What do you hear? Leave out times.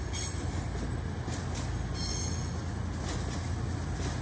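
A CrossCountry diesel train running slowly past on curved track over a steady low drone.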